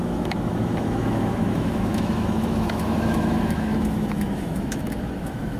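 Car cabin noise while driving: steady engine hum and tyre noise on the road. The engine note eases off about four and a half seconds in as the car slows for a turn.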